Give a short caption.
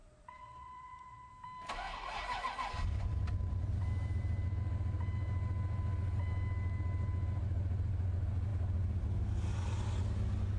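1999 Dodge Ram's 318 Magnum V8 cold-started.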